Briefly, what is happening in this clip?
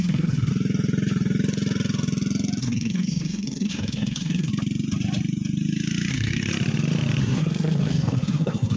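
Motorbike engine idling with a fast, even beat.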